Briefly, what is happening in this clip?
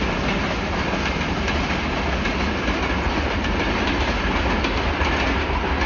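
Pakistan Railways passenger express train passing through the station without stopping.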